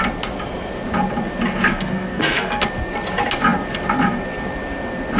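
Irregular light clicks and scrapes of a metal nut being turned by hand onto the threaded brass shank of a toilet ball cock fill valve.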